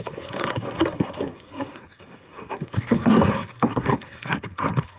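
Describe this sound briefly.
Thin-walled 6-litre plastic bottle handled on a wooden table while it is measured with a tape measure and marked with a felt-tip pen: irregular crinkles, taps and knocks, coming in bunches with short pauses.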